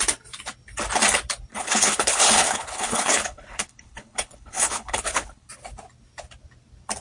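Makeup cases and packaging being handled and sorted: a dense run of small clicks, clatters and rustles over the first few seconds, then scattered clicks.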